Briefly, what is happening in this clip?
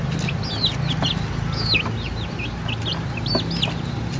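Pekin ducklings peeping constantly, a dense chatter of short, high-pitched peeps from many chicks at once, with light tapping of bills at a feed dish.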